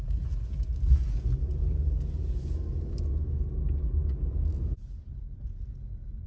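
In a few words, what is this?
car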